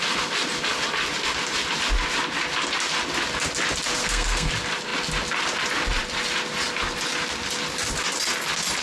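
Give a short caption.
Mixed debris (dirt, bark, wood heating pellets and Cheerios) poured from a coffee can, making a dense run of small ticks and rattles as the bits scatter onto a carpet runner and hardwood floor.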